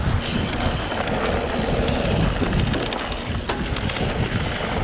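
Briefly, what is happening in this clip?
Mountain bike ridden fast down a dirt forest trail, with wind on the microphone and the brake and gear cable housings knocking against the frame in many short clicks: the frame's cable-port plug has fallen out, leaving the cables loose.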